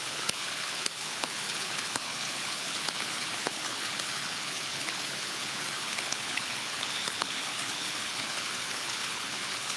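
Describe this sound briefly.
Steady rain on forest leaves: an even hiss with many scattered sharp drip ticks.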